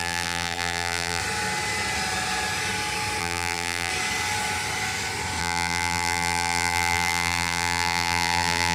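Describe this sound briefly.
Ilyushin Il-76 transport's turbofan engines running: a steady high whine of several tones over an even rush of jet noise.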